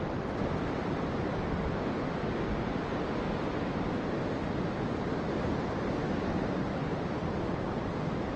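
Steady wind buffeting the microphone: a low, unbroken rushing rumble with no pauses or swells.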